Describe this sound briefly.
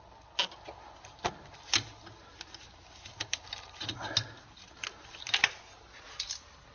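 Irregular sharp metallic clicks and clinks as the governor of a GM 700R4/4L60 automatic transmission is worked out of its bore in the transmission case by hand.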